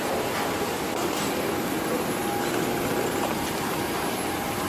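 Steady airport apron noise: a constant hiss with a faint steady whine, broken by a sharp knock about a second in and a smaller one just after.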